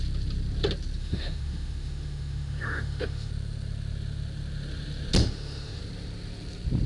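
Fire engine's engine running with a steady low rumble, with knocks and clatter of gear as the wearer climbs out of the crew cab and walks off. A single sharp bang about five seconds in is the loudest sound.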